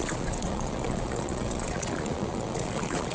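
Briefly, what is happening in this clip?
Shallow mountain stream running steadily, with a few short, sharp taps and small splashes scattered through it.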